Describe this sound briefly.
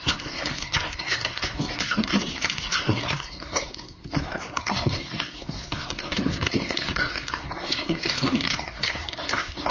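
A bully-type dog chewing raw meat: continuous wet chewing and smacking with many small sharp clicks.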